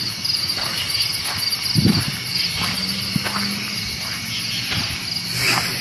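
Crickets chirping in a steady, pulsing night chorus, with soft footsteps on a dirt path at a walking pace and one duller thump about two seconds in.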